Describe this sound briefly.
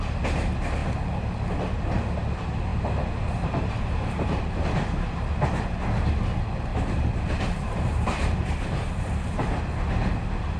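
KiHa 40-series diesel railcar running at speed, heard from inside the carriage: a steady heavy rumble of engine and running gear, with the wheels clacking sharply and irregularly over rail joints.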